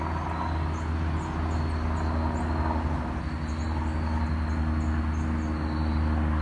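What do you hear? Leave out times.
An engine running steadily, a low hum with several steady tones, with faint insect buzzing high above it.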